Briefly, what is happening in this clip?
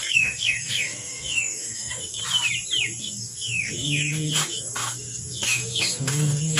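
Small birds chirping over and over in short, quick, falling notes, often in clusters of two to four, over a steady high-pitched insect drone. Occasional short clicks and rustles.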